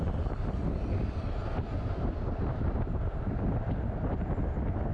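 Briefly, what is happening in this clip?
Steady wind rushing over the microphone of a rider on a moving electric bike, heaviest in the lows.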